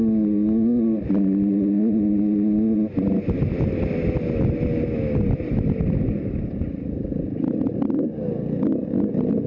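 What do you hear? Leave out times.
Big-bore Yamaha YZ125 two-stroke dirt bike engine heard from the bike itself while riding a trail.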